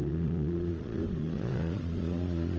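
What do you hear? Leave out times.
ATV engines running at low speed.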